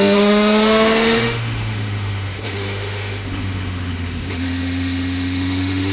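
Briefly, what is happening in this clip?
Motorcycle engine accelerating hard through the gears, its pitch climbing steadily.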